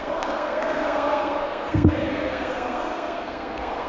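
A single dart thudding into a bristle dartboard about two seconds in, a short sharp knock, over the low murmur of a large indoor crowd.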